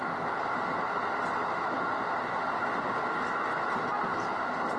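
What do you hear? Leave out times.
Electric passenger train running steadily at speed, heard from inside the car: an even rumble of wheels on rail with a steady hum, and a few faint ticks.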